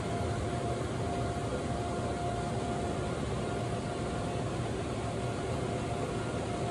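Seoul Subway Line 2 train running at speed through a tunnel: a steady low rumble of wheels on rails with a thin, steady high tone over it.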